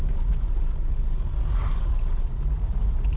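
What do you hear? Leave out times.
Steady low rumble of a car on the move, heard from inside, with a few faint brief swells of higher noise over it.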